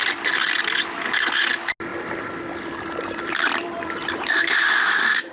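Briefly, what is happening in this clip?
Water being pumped up a plastic pipe out of a shallow pool, rushing and gurgling in irregular bursts over a faint steady hum.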